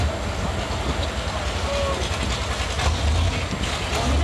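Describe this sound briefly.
A car engine running with a steady, deep low rumble that eases briefly a couple of times.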